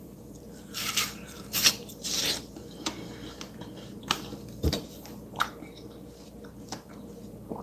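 A person biting into and chewing a piece of fresh watermelon: faint crunches and clicks at irregular intervals.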